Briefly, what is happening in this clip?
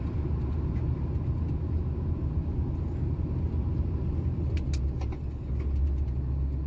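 Truck on the move: a steady low engine drone and road rumble.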